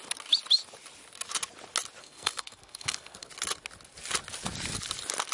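Irregular crunching and crackling of footsteps through dry straw and leaf litter. Two short, rising bird chirps come about half a second in.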